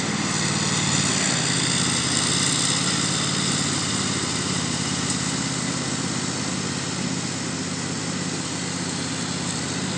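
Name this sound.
lawn mower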